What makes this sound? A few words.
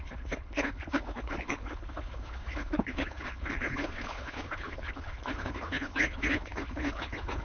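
duck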